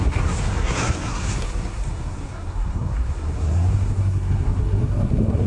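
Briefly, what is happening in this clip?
Road noise of a moving vehicle.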